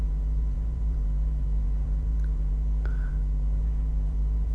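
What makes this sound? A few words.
makeup handling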